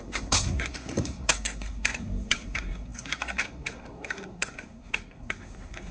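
Hard plastic toy gun parts being handled, giving irregular clicks and taps, with a dull knock about half a second in.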